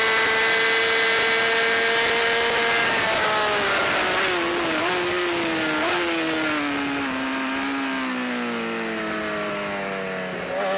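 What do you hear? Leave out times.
Onboard sound of a racing superbike's engine.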